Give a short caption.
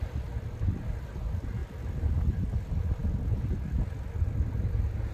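Wind buffeting the microphone of a camera carried on a moving bicycle: a low, uneven rumble that swells and dips.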